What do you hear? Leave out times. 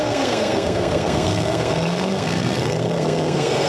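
A demolition derby car's engine, running through open exhaust stacks that come straight up through the hood, revving up and down again and again.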